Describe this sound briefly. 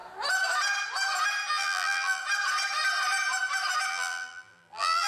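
A goose call blown by a contest caller, imitating geese.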